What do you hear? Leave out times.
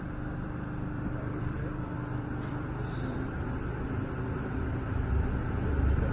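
MTR Tsuen Wan line M-train electric multiple unit heard from inside its motor car as it pulls out of a station: the low running rumble of the motors and wheels grows steadily louder as the train picks up speed. A few short clicks sound along the way.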